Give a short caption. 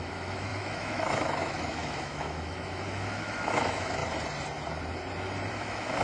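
Large trailer-mounted wood chipper running under load with a tractor log crane working beside it.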